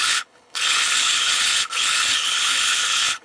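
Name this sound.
serger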